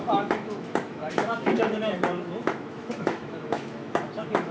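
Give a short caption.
People talking.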